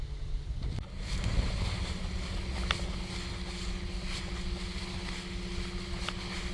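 Boat motor running steadily under way, with wind on the microphone and water rushing past. The engine note changes abruptly about a second in, then holds steady.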